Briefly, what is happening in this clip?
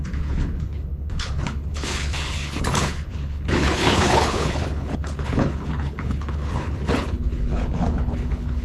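An inflatable kayak being handled and packed up: irregular knocks and clatter, with stretches of rustling and hissing noise.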